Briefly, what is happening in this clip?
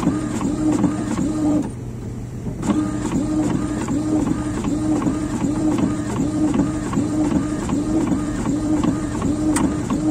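Epson inkjet printer printing, its print head shuttling back and forth in a steady rhythm.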